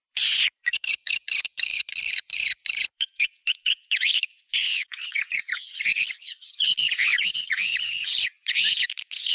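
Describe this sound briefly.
Swiftlet lure-call recording: dense, rapid chirping and twittering of swiftlets, opening with a quick train of sharp clicks and briefly dropping out a few times. It is the calling sound played from swiftlet houses to draw the birds in to roost and nest.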